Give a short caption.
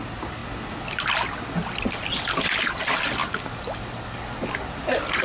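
A baby's hands splashing and slapping the water of a shallow plastic kiddie pool, in two spells of quick splashes.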